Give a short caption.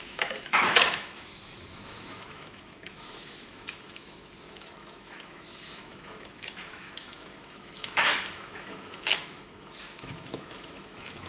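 A cordless handheld wet/dry vacuum cleaner being handled with scattered plastic clicks.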